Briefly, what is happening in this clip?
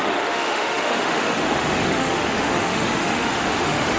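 PCC streetcar rolling past at close range, a steady noisy rumble of its wheels on the rails.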